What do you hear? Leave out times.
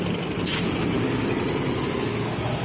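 City street traffic with a large motor vehicle passing close.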